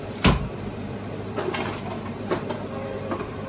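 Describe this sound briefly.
A few sharp knocks and clicks over a steady low hum.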